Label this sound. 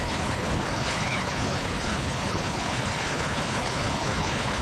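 rapids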